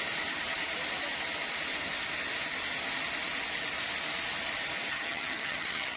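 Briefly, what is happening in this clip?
Band sawmill running as its blade cuts lengthwise through a large teak log: a steady, unbroken mechanical hiss and whine that holds the same level throughout.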